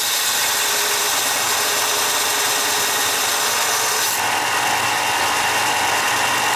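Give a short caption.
Ryobi BD4601G belt sander running, its abrasive belt grinding the tip of a steel drill bit held in a sharpening jig and throwing sparks.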